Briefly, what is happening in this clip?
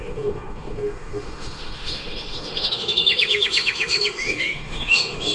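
Birdsong from several birds.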